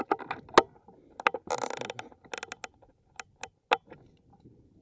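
Handling noise from an air rifle being moved and aimed: a run of sharp clicks and knocks, with a short rush of noise about two seconds in.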